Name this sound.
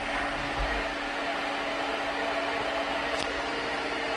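milling machine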